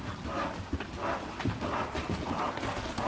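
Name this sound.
horse hooves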